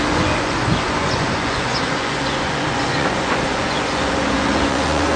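Mobile crane's diesel engine running steadily, a constant low hum under a broad outdoor noise.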